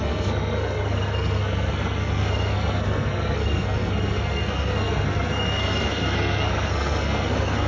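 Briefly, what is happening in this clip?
Rescue helicopter running steadily as it hovers low and descends toward the shore, its rotor noise heavy and unbroken, with a thin steady high whine above it.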